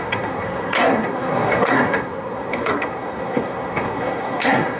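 Three-burner Suburban Elite series gas stove being lit: four sharp igniter clicks about a second apart as the burners are turned on, with a faint steady tone beneath.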